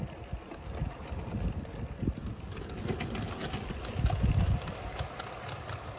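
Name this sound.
wind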